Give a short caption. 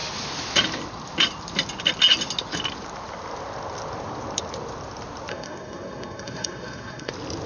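Wood fire crackling and popping under a wire grill.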